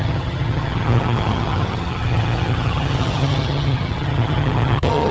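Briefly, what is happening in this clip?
City street traffic: cars, among them a London taxi, driving past close by over a steady low engine drone and road noise.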